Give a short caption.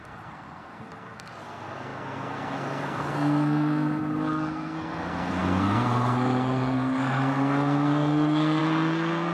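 Several Ferrari supercars accelerating hard as they pass one after another.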